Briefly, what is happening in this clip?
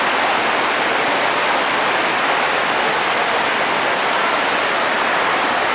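Heavy rain heard from inside a room: a loud, steady, even hiss.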